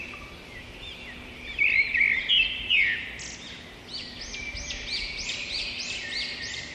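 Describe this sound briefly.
Many small birds chirping and singing together, short quick calls overlapping one another, fading in after a brief gap.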